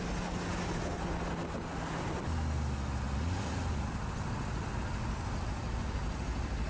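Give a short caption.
Sport motorcycle engine running at road speed under wind and road noise.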